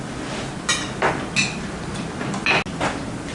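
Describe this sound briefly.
Cutlery clinking against china plates as people eat: a handful of separate sharp clinks.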